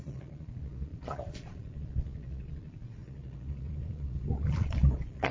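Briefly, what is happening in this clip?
A hooked fish splashing and thrashing at the water's surface as it is hand-lined up to the boat.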